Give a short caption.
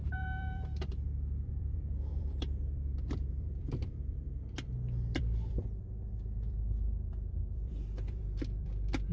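Keys jangling at the ignition of a 2002 Lincoln LS.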